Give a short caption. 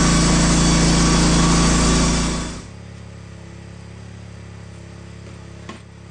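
The EZ Boardwalk 40 bandsaw mill's engine running loud at high speed with the band blade turning.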